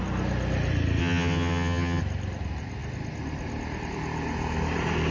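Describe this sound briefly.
An engine running.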